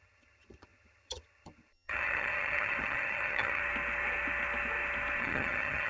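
A few faint clicks of a screwdriver working dash-bezel screws. About one and a half seconds in, a steady electrical mains hum with hiss starts abruptly and carries on.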